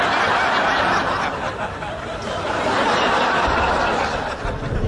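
Sitcom studio audience laughing at a punchline: a swell of laughter that eases about two seconds in and rises again before fading.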